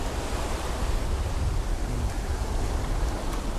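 Shallow surf washing up over coarse wet sand and draining back: a steady rushing hiss with a low rumble underneath.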